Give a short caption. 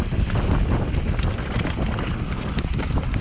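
Mountain bike descending dirt singletrack, heard from the rider's camera: wind rushing over the microphone, with the tyres rolling on dirt and the bike rattling over bumps in many short knocks.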